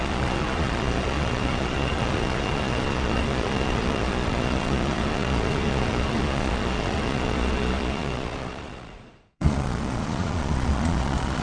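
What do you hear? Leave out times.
Jet airliner engines running, heard as a steady noise with a faint steady whine.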